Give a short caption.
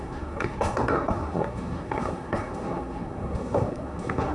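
Wooden spatula stirring diced vegetables in a wok, with irregular light scrapes and taps against the pan. The vegetables are being pushed gently through a thin cornstarch glaze over low heat.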